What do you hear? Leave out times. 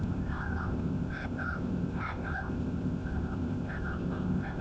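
Steady, loud, even low rumble of a Boeing 737-400's CFM56 engines and rushing airflow, heard inside the cabin from a seat over the wing during final approach with the flaps extended.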